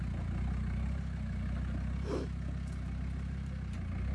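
Off-road 4x4's engine running steadily at low revs as the vehicle crawls over rocks, with a single sharp knock about two seconds in.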